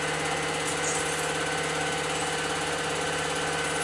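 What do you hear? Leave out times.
Old 8mm film projector running: a steady mechanical whirr and rattle from its motor and film transport.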